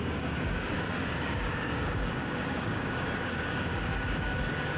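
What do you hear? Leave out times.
Steady wind and road noise of a motor scooter ride in traffic, heard through a helmet-mounted microphone, with engine rumble underneath. The rider warns that some wind noise may get in through a visor gap left by the mic cable.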